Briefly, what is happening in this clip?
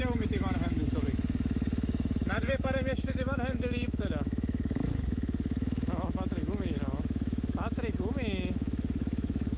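Supermoto motorcycle engine running at steady throttle while the bike is ridden in a wheelie, its pitch held with slight wavering.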